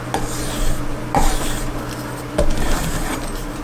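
Steel Décocuir round knife (head knife) drawn over leather in rasping strokes, with four sharp knocks about a second apart, the loudest about a third of the way in.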